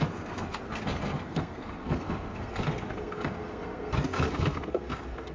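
Car interior on an unpaved gravel road: a steady rumble of tyres on gravel with a dense run of clicks and rattles from stones and the shaking cabin, growing louder for a moment about three and a half seconds in.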